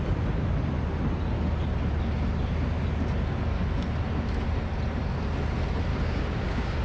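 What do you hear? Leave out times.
John Deere sugarcane harvester running close by, its diesel engine giving a steady low hum under the rattle of its elevator loading cut cane into a truck trailer.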